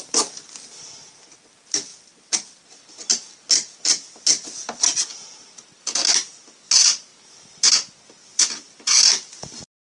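Short scraping strokes of a small hand file along the freshly hacksawed edge of a hard rudder-yoke bar, taking off the rough edges. A quick run of strokes comes first, then single strokes about every half second, the last few louder; the sound cuts off abruptly near the end.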